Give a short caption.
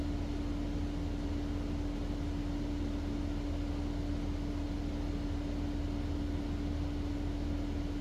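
Inside the cabin of a New Flyer C40LFR natural-gas transit bus: the engine and drivetrain drone steadily, with a constant hum tone over a low rumble that does not rise or fall.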